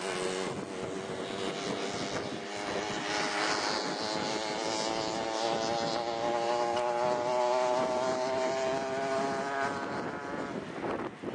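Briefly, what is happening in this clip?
A motor vehicle's engine on the road.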